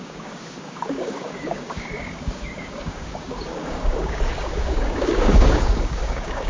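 River water sloshing and swirling around a wading angler's legs, with small scuffs and knocks as he shifts his footing on the stony riverbed. It starts faint and grows louder from about three and a half seconds in, loudest near the end.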